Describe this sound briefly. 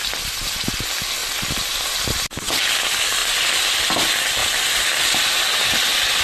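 Sliced leeks and carrots sizzling in a stainless steel pan as they are stirred with a wooden spoon, the spoon knocking against the pan now and then.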